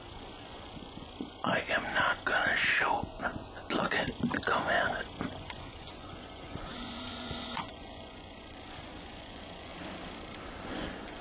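A man whispering in two short spells, then a brief steady whirr that ends in one sharp click about seven and a half seconds in.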